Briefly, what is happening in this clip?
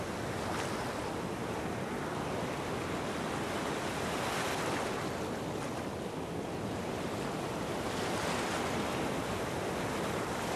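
Gentle waves washing onto a sandy shore.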